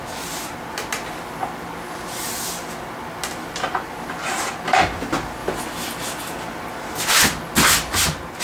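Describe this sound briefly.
Hands handling tools and wood.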